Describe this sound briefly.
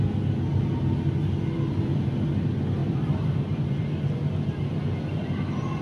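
A projection show's soundtrack playing through the hall's speakers as the show opens: a steady low rumble with faint held tones above it.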